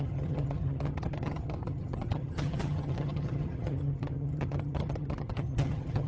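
Fireworks display: aerial shells and low-level effects bursting in quick succession, many sharp bangs and crackles overlapping over a constant low rumble.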